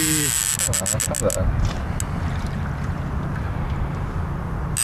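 Heavy conventional fishing reel clicking and whirring in rapid, irregular bursts during the fight with a big sturgeon, for about the first second and a half and again briefly near the end, over a low steady hum. A drawn-out falling voice fades out in the first half second.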